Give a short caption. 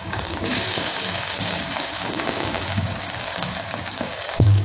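Rolled dough pinwheels shallow-frying in a little hot oil in a small nonstick pan, sizzling and crackling as pieces are laid in one at a time.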